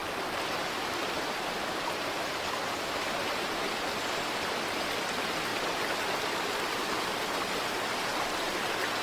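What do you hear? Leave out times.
Steady rush of cascading mountain water.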